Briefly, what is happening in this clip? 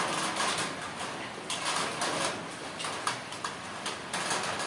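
Dogs' claws clicking and scuffling on a hard floor as several dogs shift about and jump up: an irregular run of light ticks and taps.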